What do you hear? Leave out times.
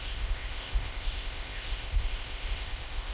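Cicadas singing.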